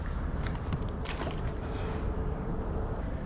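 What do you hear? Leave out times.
Steady low rumble and hiss of wind and water on the microphone, broken by a few short knocks.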